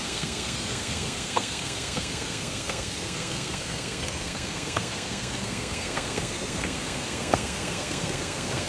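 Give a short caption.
Steady rushing roar of a high waterfall's falling water.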